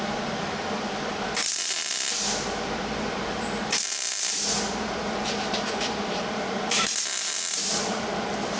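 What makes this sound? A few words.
MIG welder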